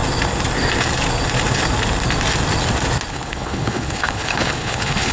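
Small fire burning on top of a car engine among the spark plug wires and hoses, crackling with scattered irregular pops over a steady hiss.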